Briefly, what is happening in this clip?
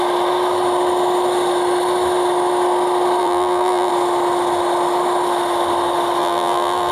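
Electric angle grinder running steadily as it smooths a goat's horn, a steady whine.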